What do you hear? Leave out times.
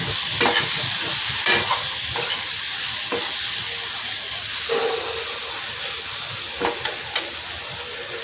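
Potato and tomato frying in oil in a metal kadhai, sizzling steadily, while a metal spoon scrapes and clicks against the pan as it is stirred.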